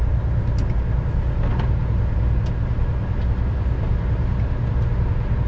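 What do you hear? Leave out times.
Lorry engine and road noise heard from inside the cab while driving slowly: a steady low drone with a few light clicks and rattles.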